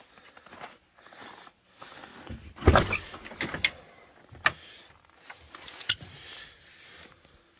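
Door of an old Chevy 1500 extended-cab pickup being opened: a heavy clunk about two and a half seconds in, followed by several sharp clicks and knocks from the latch and door.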